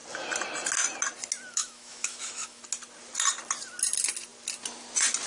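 Thin metal grill rods clinking and rattling against one another and against a metal side tube as they are handled and fitted into the tube's drilled holes: an irregular run of light metallic clinks.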